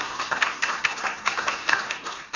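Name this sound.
audience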